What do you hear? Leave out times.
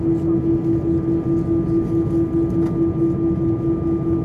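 Cabin noise inside an Airbus A320 rolling on the ground: a steady engine hum with a strong drone that pulses quickly and evenly, fainter higher tones above it, and low rumble beneath.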